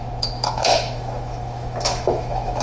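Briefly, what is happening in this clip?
A steel snap ring being pried out of its groove on an automatic-transmission clutch drum with a screwdriver: scattered metal clicks and scrapes.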